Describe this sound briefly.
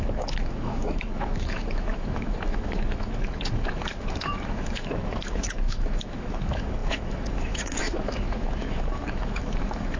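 Close-miked chewing and biting of sticky braised trotter meat: wet mouth sounds with many short, sharp clicks and smacks, over a steady low hum.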